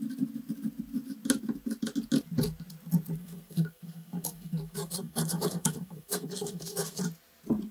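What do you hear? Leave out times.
A steel pick scraping and chipping caked dirt and rust off the corroded action of a TOZ-16 rifle, in a run of irregular scratches and small clicks with short pauses.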